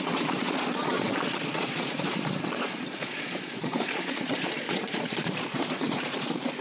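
Mountain bike descending a rough downhill trail at speed: tyres rumbling over the ground and the bike clattering with frequent irregular knocks.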